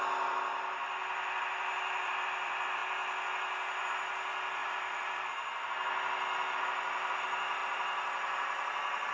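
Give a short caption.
Sound decoder in a Roco H0-scale class 628 diesel railcar model playing a steady diesel-engine running sound through the model's small speaker as the railcar runs along the track.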